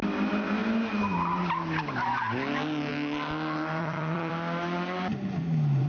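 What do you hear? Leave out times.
Small rally hatchbacks, a Citroën Saxo among them, driven flat out on a stage in several short cuts. The engines rev high, with the pitch falling and climbing again through gear changes and braking for bends, over tyre and gravel noise.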